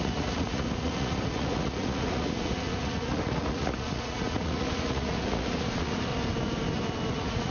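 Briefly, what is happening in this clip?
Walkera Tali H500 hexacopter in flight, heard from its onboard camera: a steady buzz from its motors and propellers, with wind rushing over the microphone.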